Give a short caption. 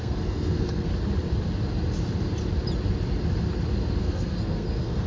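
Airbus A321 taxiing, heard from inside the cabin: the jet engines run steadily at taxi power under a low, even rumble.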